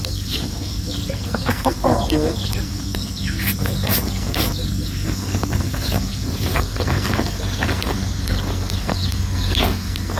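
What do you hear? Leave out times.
Chickens clucking.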